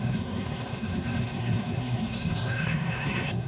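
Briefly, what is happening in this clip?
Aloo matar curry sizzling in oil in a steel pot as it is fried and stirred with a wooden spoon, at the bhuna stage where the oil has separated from the masala. A steady hiss runs over a low hum.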